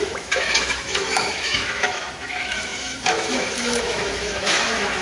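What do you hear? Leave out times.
Sorbitol being stirred into water by hand in a steel pot, dissolving it for a sugar-alcohol coating syrup.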